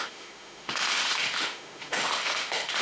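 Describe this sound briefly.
Footsteps crunching over rubble and broken tile debris, in irregular clusters of short gritty crunches.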